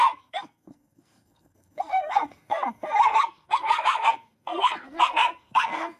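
A dog barking repeatedly in short, high-pitched barks, with a brief pause about half a second in before a longer, quicker run of barks.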